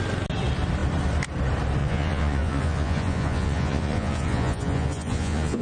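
Steady street traffic noise, with passing vehicles making a loud, constant low drone.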